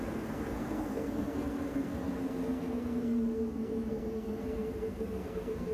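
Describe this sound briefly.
Montreal Metro AZUR rubber-tyred train pulling into the station: its motors whine in several tones that fall in pitch as it brakes, over a steady rumble from the running gear.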